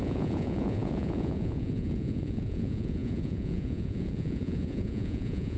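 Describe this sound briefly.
Steady rush of wind and engine drone from a small plane in flight, picked up by an action camera taped to the outside of its belly. The noise is loud and low.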